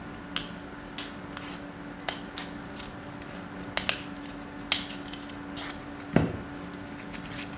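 Plastic blister pack of a CR2032 coin-cell battery being cut and peeled open: a scattering of sharp plastic clicks and crackles at uneven intervals, the loudest about six seconds in.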